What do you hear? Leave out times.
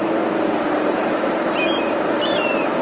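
Steady outdoor background rumble with a faint low hum.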